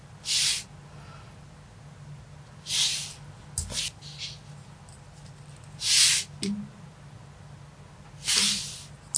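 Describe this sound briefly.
Small plastic Lego minifigure parts handled and fitted by fingers.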